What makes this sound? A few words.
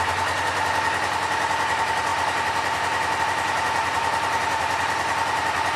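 motorcycle engine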